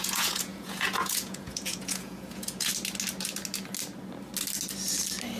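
Thin clear plastic sticker wrapper crinkling and crackling in short, irregular bursts as fingers handle and open it, over a faint steady hum.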